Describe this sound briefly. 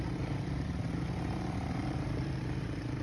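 ATV (quad bike) engines running steadily at low trail speed, a continuous engine drone with small rises and dips in pitch.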